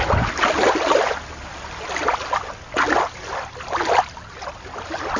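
Water sloshing and splashing, with several brief splashy surges about a second apart.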